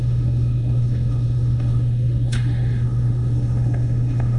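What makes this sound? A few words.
hum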